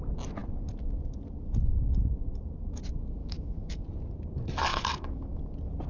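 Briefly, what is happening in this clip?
Several hungry kittens chewing and biting meat scraps, a run of small clicks and smacks of eating.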